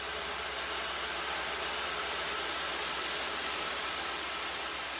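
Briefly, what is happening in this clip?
Large gongs sounding in a dense, shimmering wash, worked with a felt mallet.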